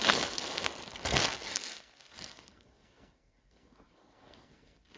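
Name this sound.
plastic packaging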